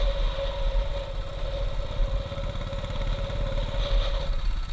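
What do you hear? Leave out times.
Royal Enfield Bullet's single-cylinder engine running steadily as the motorcycle is ridden over a rough gravel road.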